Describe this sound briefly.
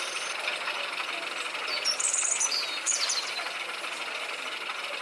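Steady background hubbub of a busy exhibition hall.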